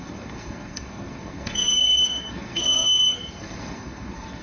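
The battery monitoring panel's buzzer beeps twice, two steady high beeps of about half a second each, roughly a second apart, with a couple of faint clicks before them.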